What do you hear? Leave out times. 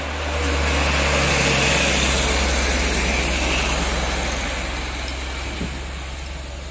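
Heavy diesel trucks driving toward and past the roadside, each a low steady engine drone that grows louder as the truck nears.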